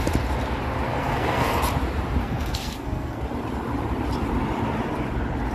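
Steady low rumble of city traffic, with a few brief rustles about one and two and a half seconds in.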